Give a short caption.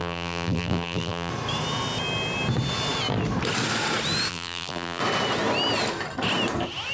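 Cordless drill driving a hole saw through OSB wall sheathing: a dense, loud cutting noise with some high squealing glides.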